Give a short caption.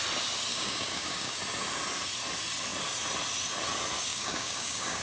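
CNC plasma cutter torch cutting through sheet metal: a steady, loud hiss of the plasma arc and its air jet, with a faint low hum underneath.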